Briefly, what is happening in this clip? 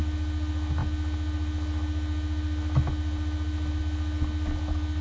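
Steady electrical mains hum from the recording setup, with a steady higher tone above it. A few faint short clicks are scattered through it.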